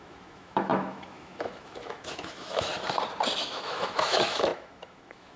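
A small plastic multimeter set down on a wooden tabletop with a sharp knock, then a cardboard box being handled and searched, with rustling and scraping.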